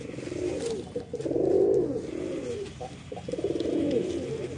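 Male domestic pigeon cooing three times, each coo about a second long, swelling and falling. The bird is in breeding condition.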